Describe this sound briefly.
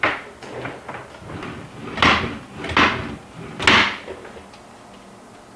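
Desk furniture being handled: a brief scrape as a chair is pulled up to a desk, a few light clicks.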